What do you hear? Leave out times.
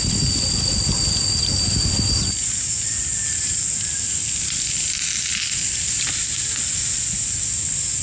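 Insects droning steadily at a high pitch.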